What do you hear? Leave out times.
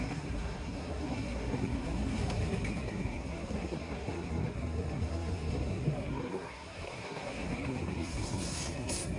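Freight train's autorack cars rolling past at close range: a steady rumble of wheels on rail.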